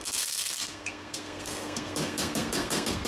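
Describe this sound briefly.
Hand metalwork on 1 mm steel plate.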